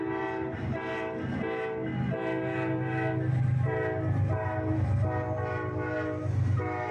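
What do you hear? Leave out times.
A diesel freight locomotive's air horn sounds a series of long blasts as the train approaches. The last blast is held with short breaks while the train passes, over the low rumble of the engine.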